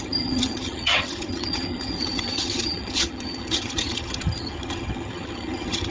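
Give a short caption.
Scissors snipping and clear plastic wrapping crinkling as a metal I/O shield is cut free of its bag.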